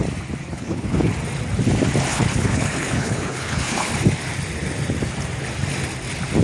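Wind buffeting the microphone outdoors in gusts, a rough, uneven rumble with no steady tone.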